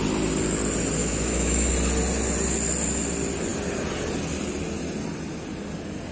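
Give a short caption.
Road traffic: cars and motorcycles passing in a steady wash of noise.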